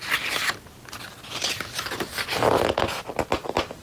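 Soft rustling and crackling of a paper picture book's pages being handled and turned, with a few sharp clicks in the middle.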